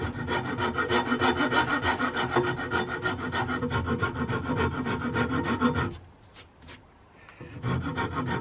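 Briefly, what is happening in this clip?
A hand rasp scraping in quick, repeated strokes across a wooden handle blank clamped in a vise, with two short pauses.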